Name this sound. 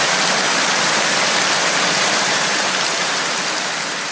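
hiss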